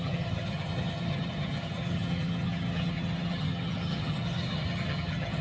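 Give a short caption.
Kubota combine harvester's diesel engine running steadily while cutting ripe rice: a low, pulsing drone with a higher whine over it that dips and recovers in pitch a couple of times.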